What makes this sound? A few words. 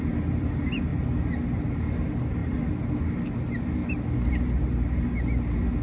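hum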